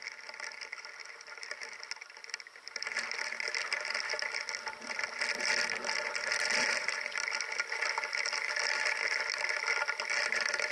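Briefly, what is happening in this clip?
Rain or hail striking a hard surface.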